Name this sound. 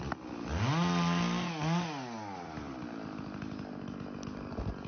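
chainsaw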